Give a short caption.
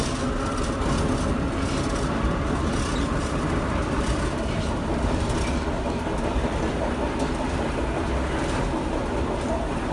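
Vintage IRT subway train running through a tunnel, heard from inside the car: steady, loud wheel and rail noise with scattered clicks.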